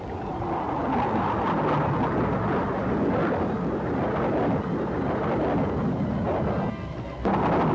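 Aircraft engines flying past low overhead: a loud rushing rumble whose pitch falls as each plane goes by, twice, with a brief drop a little before the end.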